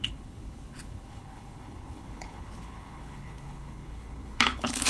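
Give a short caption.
A few light clicks of pens being set down on a wooden table.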